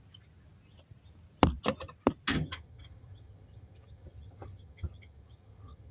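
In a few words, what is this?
clicks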